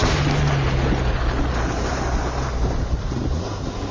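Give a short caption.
1990 Geo Tracker's four-cylinder engine revving as it is driven through mud and water, the pitch climbing and dropping several times as the driver gets on and off the throttle. Heavy wind rumble on the microphone, with stretches of hiss from tyres and spray.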